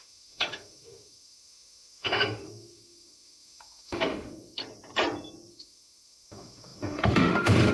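Steel tubes of a tractor PTO driveshaft clanking as they are handled and slid together. There are four separate metallic clanks, some with a short ring, then a longer, louder rattle near the end.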